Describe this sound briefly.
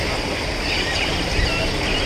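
Steady outdoor background noise.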